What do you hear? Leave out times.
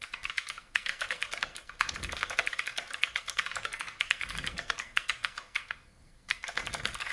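Typing on a computer keyboard: a fast, continuous run of key clicks, broken by a few brief pauses.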